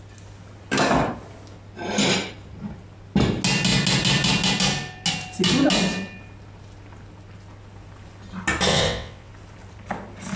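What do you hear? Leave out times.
Tongs and a ladle scraping and clinking against a stainless steel wok and ceramic plates while stir-fry is served.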